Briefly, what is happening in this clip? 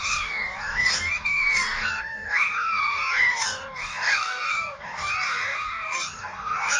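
A litter of newborn puppies squealing and whimpering all at once: many high, wavering cries overlapping one another, over a low steady rumble.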